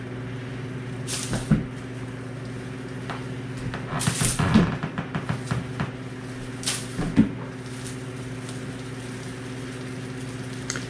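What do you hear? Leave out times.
A steady low electrical hum under scattered light knocks and rustles as cats pounce and land on a hard floor and bat at dangled palm fronds.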